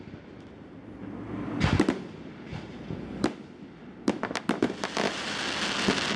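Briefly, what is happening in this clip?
Aerial fireworks shells launching and bursting.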